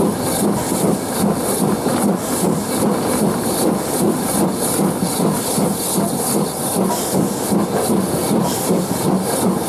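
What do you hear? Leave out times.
BR Standard 4MT 2-6-4T tank engine's two-cylinder exhaust beating in a steady, regular rhythm over a constant hiss of steam, heard from the footplate as the locomotive works uphill.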